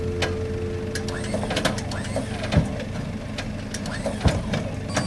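The motor of a small truck-mounted beehive crane whines and stops about one and a half seconds in. Scattered knocks and clatter follow as beehive boxes are set down on the truck bed. A whine with several steady tones starts again near the end, as the crane boom begins to rise.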